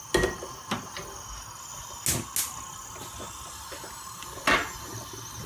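Cookware being handled in a kitchen: a few sharp, separate clicks and knocks of a pot and utensils, about seven spread over several seconds, with quiet between them.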